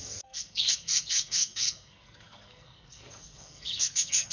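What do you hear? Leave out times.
Budgerigars chirping and chattering in bursts of rapid, high-pitched chirps, with short pauses between the bursts.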